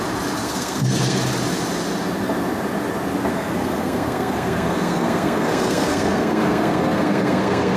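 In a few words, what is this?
train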